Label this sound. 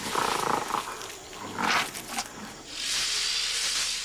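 gorilla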